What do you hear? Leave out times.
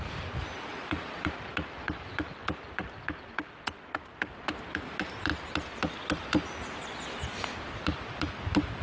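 Quick, light chops of a Hultafors Classic Trekking hatchet into a wooden spoon blank standing on a log, roughing out the curve under the bowl.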